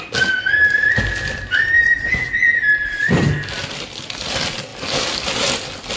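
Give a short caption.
Rustling and clicking of cardboard and plastic packaging as a mixer-grinder jar is unpacked, with a couple of thumps.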